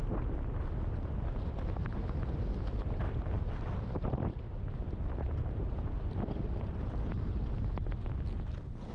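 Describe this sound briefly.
Wind buffeting the microphone of a skier's camera during a downhill run, a steady rumble over the hiss of skis sliding on snow.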